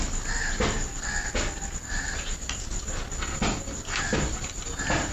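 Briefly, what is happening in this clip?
Small plastic clicks and ticks from a two-pin plug top being handled, with its cover cap pressed on and fitted around the screwdriver.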